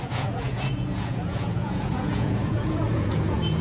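Metal ice-cream pot being churned by hand in a bed of crushed ice, grinding and scraping against the ice with a repeated rasp, over a steady low hum.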